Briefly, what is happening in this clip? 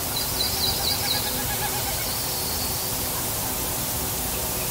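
A small songbird singing faintly in the background.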